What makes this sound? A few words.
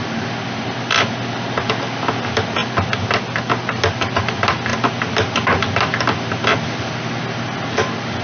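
RC transmitter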